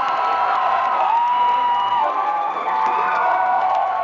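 A theatre audience cheering and whooping loudly, many high voices in long overlapping shouts, with some clapping.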